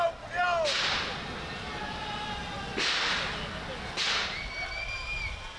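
Three sharp cracks, each ending in a short hiss, heard about half a second in, about two and a half seconds in and about four seconds in. A voice is heard briefly at the start, and a steady high tone is held for about a second near the end.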